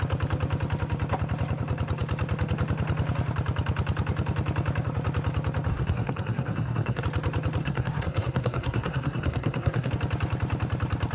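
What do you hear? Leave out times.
Single-cylinder diesel engine of a two-wheel hand tractor running steadily under load as the tractor's cage wheels work through paddy mud, with a fast, even beat of firing strokes.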